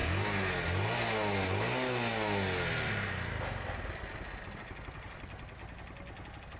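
TVS Star City 110's single-cylinder four-stroke engine revved twice and let back down to idle, with no popping from the exhaust as the throttle closes: the backfire misfire has been cured by carburettor tuning, a spark plug, an air filter and tappet adjustment.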